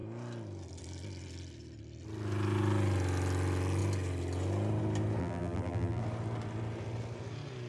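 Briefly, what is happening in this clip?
Suzuki GSX-R 1100 hill-climb motorcycle's inline-four engine revving up and down again and again, its pitch climbing and falling with each blip.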